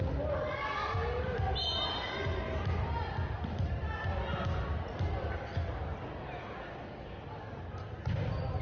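Voices of players and spectators calling and chatting in a large echoing gym, with repeated dull thuds of a volleyball on the wooden floor. A single sharp smack near the end as the ball is hit to start the rally.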